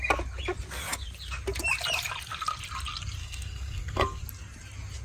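Water faintly trickling and dripping into a bowl, with a few light clicks.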